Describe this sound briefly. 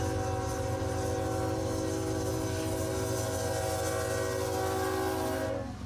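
Diesel locomotive air horn sounding a multi-note chord in the grade-crossing pattern: long, long, short, long.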